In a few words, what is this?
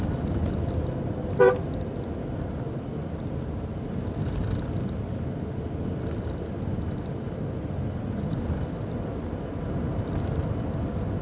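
car interior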